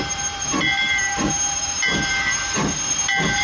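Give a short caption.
Jeddo Coal No. 85, a small 0-4-0T steam tank locomotive, working slowly with even exhaust chuffs that grow louder as it approaches and passes close by. A bell rings steadily in time throughout.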